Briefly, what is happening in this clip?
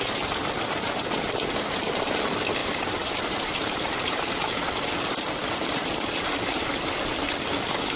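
Steady rain falling: an even hiss with scattered sharp ticks of single drops.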